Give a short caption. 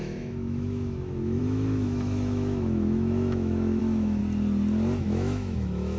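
Side-by-side UTV engines working up a rocky trail climb, revving and easing off in repeated throttle blips so the pitch rises and falls.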